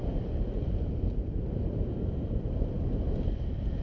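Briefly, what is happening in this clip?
Airflow buffeting a GoPro Hero 4 Black's microphone in paraglider flight: a loud, steady low wind rumble.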